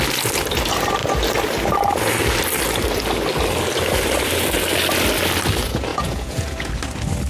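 Potato slices dropped by the handful into very hot oil in a cast-iron kazan, the oil sizzling and crackling, flaring up as each handful goes in and easing off near the end.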